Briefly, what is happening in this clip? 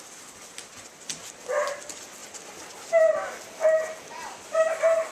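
A dog barking.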